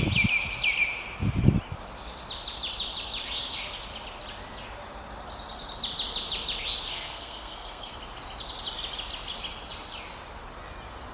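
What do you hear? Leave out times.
Male lion roaring.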